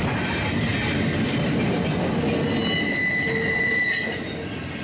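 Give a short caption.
Intermodal freight train cars rolling past on a curve, their wheels squealing against the rails in shifting high-pitched tones over a steady rolling rumble. The squeal comes from the wheels rounding the curve onto the leg of a wye.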